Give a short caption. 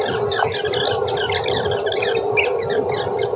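A woman's speech played back in fast motion, sped up into rapid, high-pitched chattering with no words that can be made out, with a few sharp clicks scattered through it.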